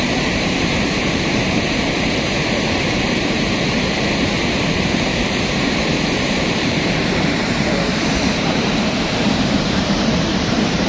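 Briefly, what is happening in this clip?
A cold lahar, a volcanic mudflow of water, sand and rock, rushing by as a steady, unbroken wash of moving water.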